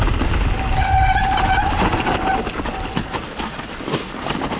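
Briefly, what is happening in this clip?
Santa Cruz Bronson mountain bike ridden down a rough woodland trail: tyres running over dirt and roots with constant rattling and clattering from chain and frame.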